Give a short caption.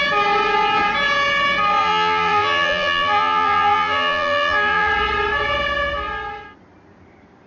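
German fire engine's compressed-air two-tone horn (Martinhorn) sounding its alternating high-low signal.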